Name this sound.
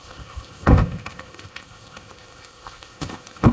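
car door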